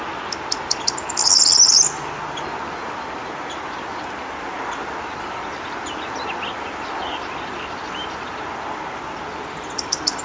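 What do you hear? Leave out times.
Corn bunting singing.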